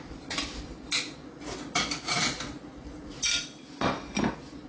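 Metal cutlery clinking and scraping against a ceramic plate: about eight separate sharp knocks spread unevenly, a few with a short ring.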